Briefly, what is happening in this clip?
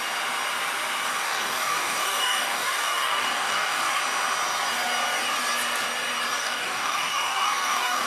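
Electric hot-air blower running steadily with a motor whine, pushing wet epoxy resin around on a tile.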